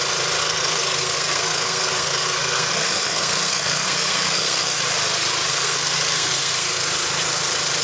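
Gas-engine pressure washer running steadily, with the hiss of its water jet spraying onto tarps.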